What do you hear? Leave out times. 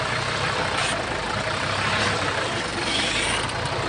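Small Komatsu bulldozer's diesel engine running under work, with scattered knocks and rattles.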